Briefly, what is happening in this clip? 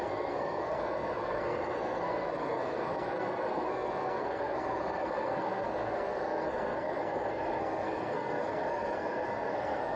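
Steady, even hubbub of a crowded exhibition hall, with no single voice or machine standing out.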